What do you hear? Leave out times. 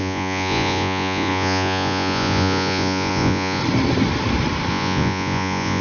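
Engine of a tracked rice-hauling cart running steadily under way, mixed with the rasping, rattling noise of its crawler tracks running over rice stubble.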